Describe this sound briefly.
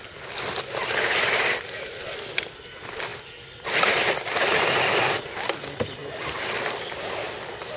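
Electric RC scale crawler trucks climbing a loose dirt mound: motors and gear drives whirring and tyres scrabbling in the soil. The sound swells and drops as the throttle goes on and off, with two clear lulls.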